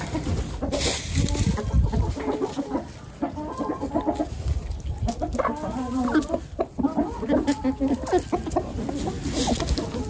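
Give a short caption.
A flock of hens clucking while they feed.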